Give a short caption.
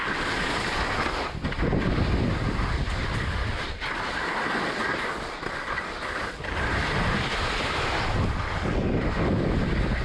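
Wind rushing over the microphone and skis scraping and hissing over chopped-up spring snow during a downhill run.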